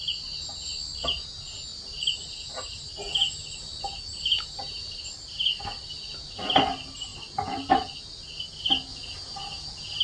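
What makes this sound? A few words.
crickets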